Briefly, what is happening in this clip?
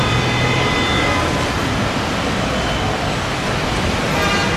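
Road traffic: a steady wash of cars and vehicles moving along the terminal roadway.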